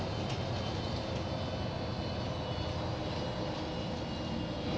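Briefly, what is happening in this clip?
Volvo 7700 city bus heard from inside the passenger cabin while driving: a steady low engine drone that swells and eases off several times.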